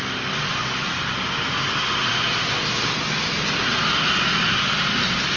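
Steady background vehicle rumble and hiss, growing slightly louder in the last couple of seconds.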